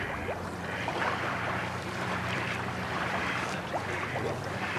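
Low, steady hum of a boat engine running, over lake water lapping and wind.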